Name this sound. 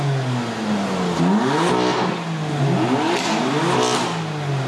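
car exhaust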